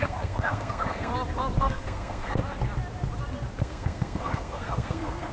Soundscapes > Urban
Soccer Practice and Church Bells
Local soccer field during practice with players shous, ball kicks and background chatter. After few minutes church bell ring close by, blending naturally with the outdoor atmosphere. Recorded on Zoom H4n Pro (stock mics)
ambience, bells, church, field, football, kids, outdoor, play, practice, reverb, shouting, soccer